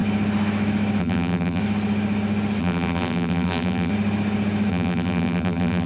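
A steady low hum that starts and stops abruptly, with a few faint clicks partway through.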